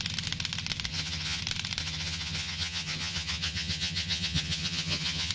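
Several sets of lato-lato clackers, pairs of hard plastic balls on strings, being swung at once: a dense, fast, overlapping clatter of clacks. A low steady hum sits underneath.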